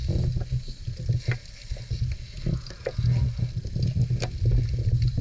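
Underwater sound through a GoPro's waterproof housing just below the surface: a muffled low rumble of moving water with scattered sharp crackling clicks, one louder click about four and a half seconds in.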